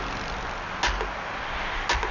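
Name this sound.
chainsaw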